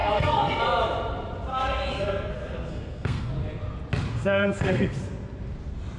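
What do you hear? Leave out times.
A volleyball being struck by hands and hitting the hard gym floor.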